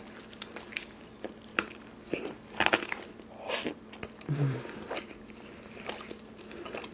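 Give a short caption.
Close-miked chewing of crispy fried chicken: irregular crunches and crackly clicks of the breading between the teeth.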